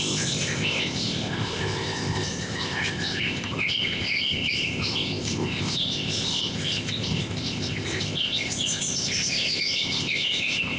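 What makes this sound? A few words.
bird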